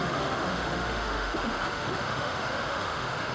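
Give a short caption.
Steady rush of floodwater running down a creek bed.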